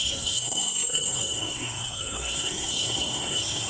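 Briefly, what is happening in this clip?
Dense motorcycle and scooter traffic at close range: many engines running together, with high-pitched horn beeps coming and going over the din.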